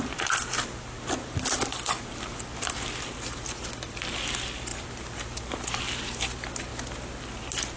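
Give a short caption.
Purple glitter floam slime full of foam beads being squeezed, poked and stretched by hand: sharp clicks and popping air bubbles with crunchy crackles, in irregular bursts.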